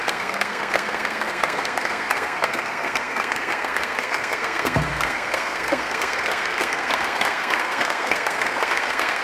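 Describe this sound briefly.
An audience applauding steadily, with dense, even clapping throughout, recorded inside a large church.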